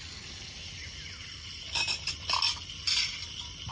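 Food sizzling in a frying pan on a portable camp stove, with a steady hiss, and a metal utensil clinking and scraping against the pan several times about halfway through, then one sharp click at the end.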